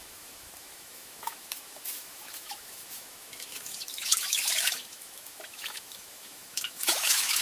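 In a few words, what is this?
pouring water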